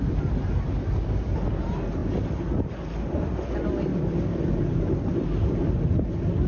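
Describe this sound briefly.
Wind buffeting the microphone over the steady low running of a river cruise boat and water moving along it.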